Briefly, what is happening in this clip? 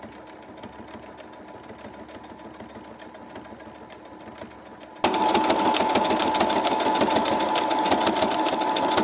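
Brother CS7205 sewing machine stitching through layers of duck canvas, its rapid needle strokes going at a steady even pace.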